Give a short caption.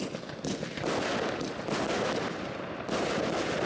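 Gaoo 'I Like It' 25 mm fan cake (firework battery) firing: shot after shot launching and bursting in quick succession, with a few brief lulls.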